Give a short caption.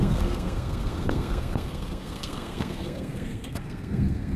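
Rain falling steadily in a thunderstorm, with a short deep boom of thunder.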